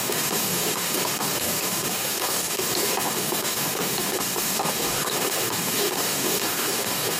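A small spoon clicking irregularly against the inside of a small mug, several light taps a second, as chocolate milk is stirred.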